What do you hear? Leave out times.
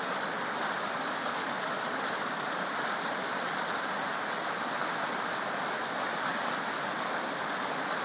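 Waterfall cascade: white water rushing over smooth rock close by, a loud, steady, unbroken rush of water.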